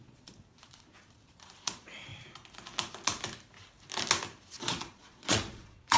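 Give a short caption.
Glued-on vinyl roof covering of a G-body Cutlass being pried up with a flathead screwdriver and pulled loose: irregular clicks and crackles.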